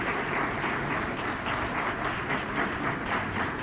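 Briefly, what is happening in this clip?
An audience applauding steadily: many people clapping at once, some standing.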